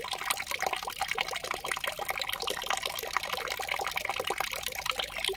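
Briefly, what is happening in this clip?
Steady trickling, flowing water, a nature-sound water track.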